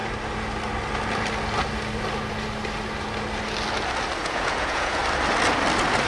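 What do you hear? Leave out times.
Vehicle noise on an open test track: a van running, with steady road and tyre noise.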